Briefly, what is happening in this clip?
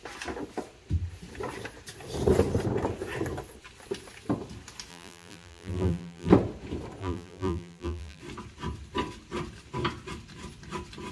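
Irregular knocks, scrapes and rubbing of metal parts as a Jeep Wrangler JK's steering gear is worked loose by hand under the vehicle, hung up on the steering-linkage pinch bolt.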